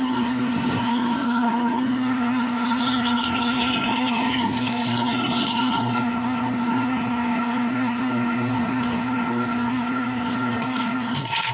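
Espresso machine's pump running with a steady hum while a shot is pulled, cutting off about eleven and a half seconds in. After a short gap, an espresso grinder grinds coffee beans with a louder, harsher noise for a couple of seconds.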